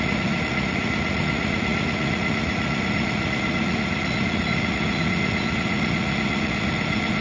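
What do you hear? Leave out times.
Steady machinery hum, with several constant high tones over a low drone that does not change.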